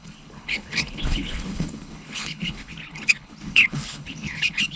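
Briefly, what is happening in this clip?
A flock of crested finchbills calling with many short, harsh chirps and chatters.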